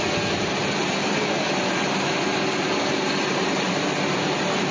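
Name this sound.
winding machine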